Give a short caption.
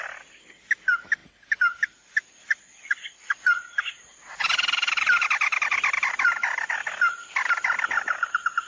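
Red-eyed crake (tikusan mata merah) lure calls.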